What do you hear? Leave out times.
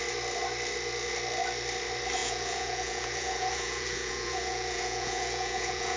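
Electric vacuum pump running steadily, evacuating a plastic vacuum chamber.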